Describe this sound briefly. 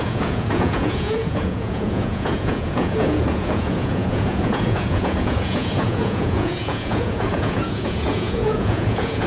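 Freight train cars rolling past, a steady loud rumble of steel wheels on rail with clicking over the rail joints.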